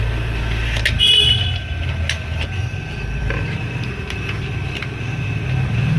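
Plastic toy vehicles rolling over a concrete floor with an uneven low rumble, and a few sharp plastic clacks about one and a half seconds in as the toy loader knocks against the toy jeep.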